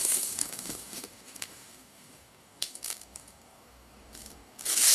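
Paper gift wrap being crinkled and torn as a present is unwrapped: rustling at first, a few sharp clicks in the quieter middle, and a loud rip near the end.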